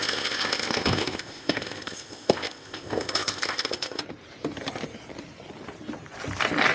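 A rapid mechanical ratcheting rattle, twice: about two seconds long at the start, then about a second around three seconds in, with a few separate knocks between.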